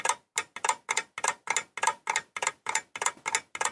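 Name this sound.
ticking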